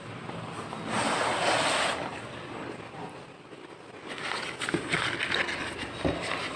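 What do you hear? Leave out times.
Small cardboard boxes and a paper carrier being handled on a tabletop.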